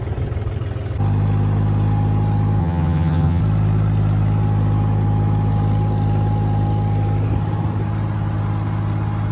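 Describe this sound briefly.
Tractor diesel engine running steadily, heard from the driver's seat.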